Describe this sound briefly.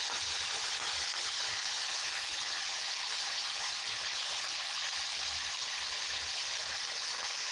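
Potato sticks frying in oil in a metal kadai, an even sizzle.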